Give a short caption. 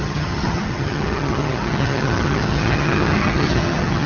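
Plastic carrier bags rustling and crinkling as hands pull them open, over a steady low vehicle engine hum that grows slowly louder.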